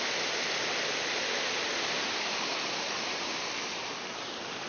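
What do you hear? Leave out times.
Steady rush of a mountain stream cascading over rocks into pools.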